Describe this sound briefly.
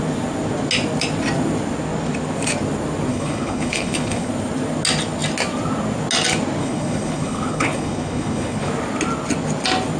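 Irregular sharp clicks and scraping of a hacksaw blade and pliers picking and cutting tangled thread off the armature shaft of a small electric air blower; the thread wound round the shaft is what had jammed the motor.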